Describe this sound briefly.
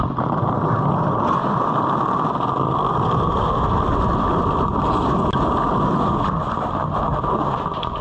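Skateboard wheels rolling on concrete and asphalt, with sharp clacks of tail pops, landings and board hits on ledges scattered through.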